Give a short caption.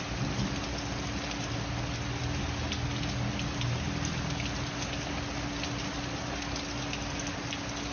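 Steady rain falling on a patio and swimming pool, with scattered close drips and a steady low hum underneath. No thunder.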